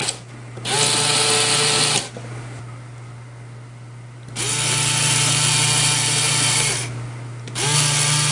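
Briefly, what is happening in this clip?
A small LEGO electric motor whirring as it drives the rammer chain through a worm gear and plastic gears.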